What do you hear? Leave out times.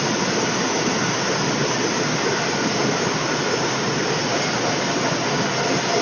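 Steady, even rushing hiss with no change in level and no distinct events.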